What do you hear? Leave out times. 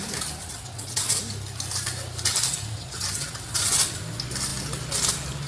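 Coconut-tree climbing machine clicking and clanking on the palm trunk as it is worked up the tree.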